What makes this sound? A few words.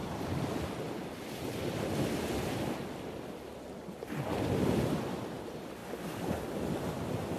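ocean waves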